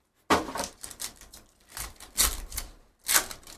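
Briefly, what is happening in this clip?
Foil trading-card pack crinkling and tearing as it is ripped open, mixed with the cardboard hobby box being handled.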